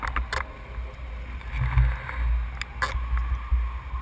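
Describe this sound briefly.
Underwater audio from a camera lowered with a fish descender rig: a low rumble of moving water with many scattered sharp clicks and knocks.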